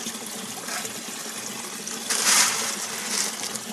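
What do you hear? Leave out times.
Water trickling from a pump's return hose into an aquaponics grow bed of expanded clay pebbles, over a steady hum.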